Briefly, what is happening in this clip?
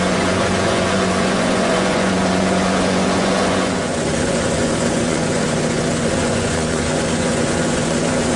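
Pitts Special aerobatic biplane's piston engine and propeller, heard from inside the cockpit in climbing flight.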